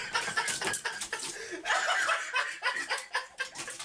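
A person chuckling and laughing in short bursts, over rustling and light clattering as a cat rummages among plastic bags and bottles.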